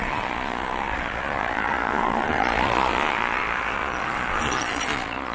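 City road traffic: cars and a minivan driving past close by, a steady mix of tyre and engine noise that swells and eases as the vehicles go by.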